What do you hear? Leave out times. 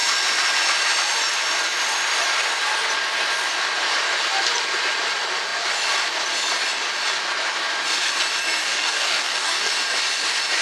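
Coal hopper cars of a freight train rolling past.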